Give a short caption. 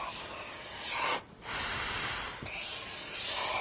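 Marker pen scratching across flip-chart paper as a word is written by hand.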